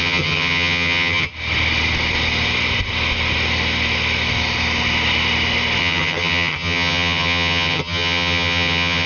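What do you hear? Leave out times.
Small single-engine propeller plane's engine and propeller droning steadily, heard from inside the cabin in flight. There are a few brief knocks.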